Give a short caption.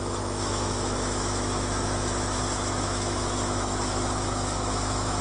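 Tractor-driven crop thresher running steadily, its drum and fans turning with the tractor engine as dry crop plants are fed in and grain pours out.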